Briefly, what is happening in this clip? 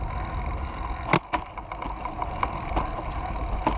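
Recumbent trike rolling along a paved path.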